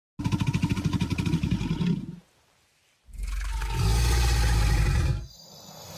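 The animal sound of Google's 3D AR American alligator: a rough, rapidly pulsing growl for about two seconds, then after a short pause a louder, deeper bellow that cuts off near the end.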